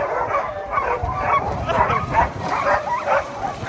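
A harnessed sled dog team barking and yipping, many dogs at once in a dense, overlapping din.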